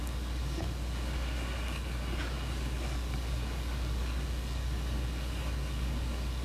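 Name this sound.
hum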